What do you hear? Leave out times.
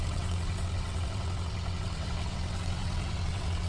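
Engine of a gas-fuelled generator set running steadily on producer gas from a bagasse gasifier: a constant low hum. The set is generating about 400 volts into a steaming water-tank load.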